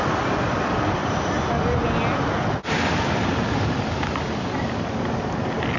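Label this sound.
surf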